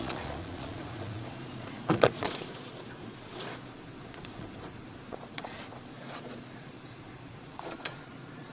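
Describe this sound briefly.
Sewer-camera push cable being pulled back out of the line by hand.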